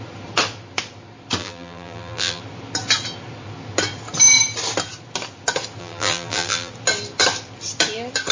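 Metal spoon knocking and scraping against a stainless steel bowl while stirring sliced pork in its marinade: irregular clinks, more frequent in the second half, with one louder ringing clink about four seconds in.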